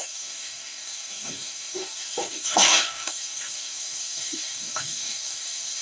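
Sucking snails (siput sedut) sizzling steadily in sweet soy sauce in a frying pan, with faint small knocks and one brief loud clatter about two and a half seconds in.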